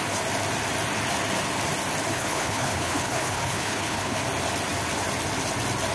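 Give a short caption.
Steady heavy rain falling, an even hiss with no break.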